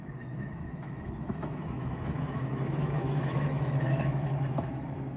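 Sheffield Corporation Tramways electric tram No. 264 passing close by on its rails: wheels rumbling on the track under a steady low hum, with a few clicks. It is loudest as it goes by, about three and a half to four and a half seconds in.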